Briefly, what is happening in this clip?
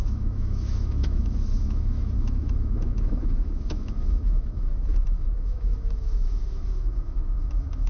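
Car driving through snowy city streets: a steady low engine and road rumble.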